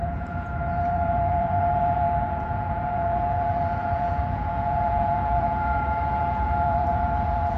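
Warning siren sounding a steady alert, a few pitches held together without rising or falling, over a low rumble.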